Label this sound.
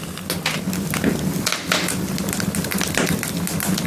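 crackling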